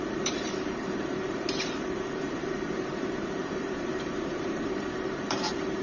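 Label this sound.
spatula stirring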